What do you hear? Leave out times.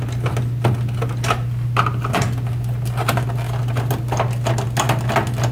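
Hand screwdriver backing screws out of a plastic computer keyboard case.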